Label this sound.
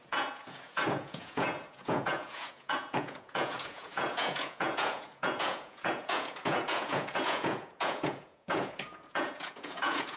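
hammer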